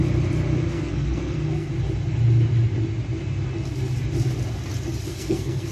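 Steady low hum of bakery machinery running, with a brief knock about five and a half seconds in.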